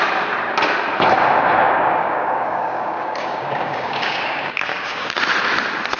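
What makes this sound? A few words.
hockey puck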